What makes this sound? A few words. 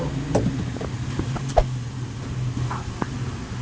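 die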